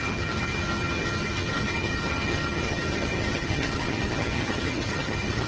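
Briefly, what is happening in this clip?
Freight cars of a Union Pacific manifest train rolling past steadily, the wheels rumbling and clacking over the rail joints. The grade-crossing bells ring without a break over the train noise, showing the crossing is still active.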